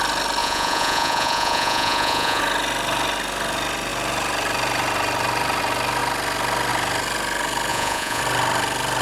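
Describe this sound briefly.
Benchtop scroll saw running and cutting through a wooden board: a steady motor hum with the fast chatter of the reciprocating blade.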